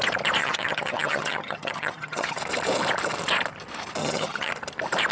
Bolton Hill, Baltimore, MD, 美国 - Stack?
MD, USA, 4 December 2016